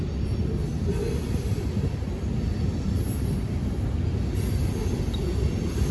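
Steady low rumble of wind buffeting the microphone outdoors, loud and unpitched, with no clear engine note.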